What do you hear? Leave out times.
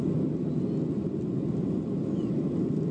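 Cabin noise in a Boeing 737-700 as it lifts off and climbs away: its CFM56-7B turbofans run at high power, a loud, steady deep rumble that does not change.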